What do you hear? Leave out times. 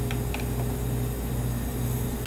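Metal spades clinking, tapping and scraping on a cold stone slab as ice cream is mixed and folded by hand.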